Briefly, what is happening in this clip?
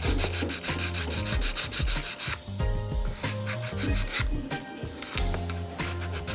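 A finer-grit hand nail file rubbing back and forth over a sculpted acrylic stiletto nail in quick, repeated scraping strokes, smoothing out the shape after coarse filing.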